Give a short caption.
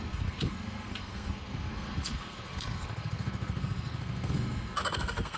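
Eating chicken feet: chewing and sucking on the bones, with scattered sharp clicks.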